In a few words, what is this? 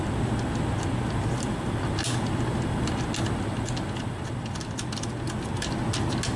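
hand tools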